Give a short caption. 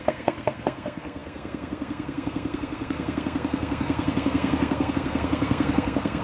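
The engine of a mobile circular-saw rig runs steadily with an even pulsing beat, driving a large circular saw blade. Stretches of brighter hiss come as the blade cuts lengthwise through a log.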